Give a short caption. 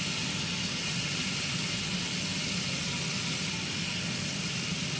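Turmeric, red chilli and curd gravy sizzling in a frying pan.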